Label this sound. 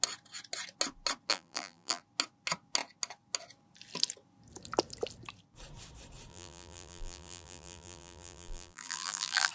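wiping, running water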